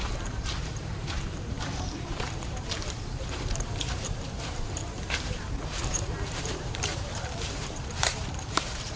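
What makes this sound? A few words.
footsteps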